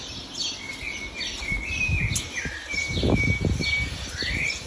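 Small birds chirping and singing, in short warbled notes and quick falling calls. A low rumble on the microphone a little past the middle is the loudest sound.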